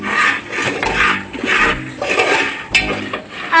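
A spoon stirring and scraping maize kernels in oil around an aluminium pressure cooker, in repeated strokes, with a sharp click about three seconds in.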